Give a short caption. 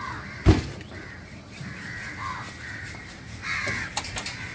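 Crows cawing repeatedly.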